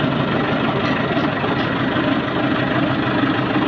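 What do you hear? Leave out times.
Tractor diesel engine running steadily, heard close up from the driver's seat.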